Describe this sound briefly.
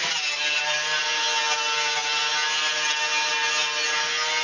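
Angle grinder with a wire cup brush scouring paint and rust off the steel grille of a 1953 Ford F100 truck, prepping it for primer: a steady motor whine under a harsh scratching.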